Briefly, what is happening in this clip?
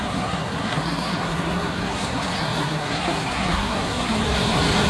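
Steady hiss of rain and wind, with the low hum of road traffic passing.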